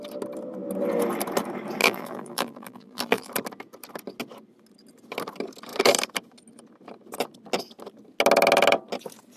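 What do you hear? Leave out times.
Scattered metallic clicks, clinks and rattles of short-shifter parts and hand tools as the shifter is refitted to its base plate in the car's floor.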